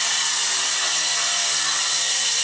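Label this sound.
floor scraper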